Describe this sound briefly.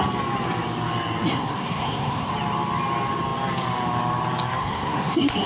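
A steady engine drone with a slightly wavering pitch, plus a few faint short clicks.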